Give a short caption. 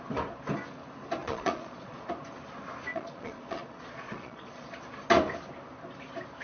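Kitchen clatter: scattered knocks and clinks of things being handled and set down on the counter.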